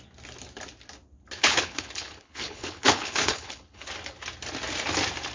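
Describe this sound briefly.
Masking tape being peeled off painted sheet metal while plastic masking sheet crinkles as it is pulled away, in irregular tearing and rustling bursts.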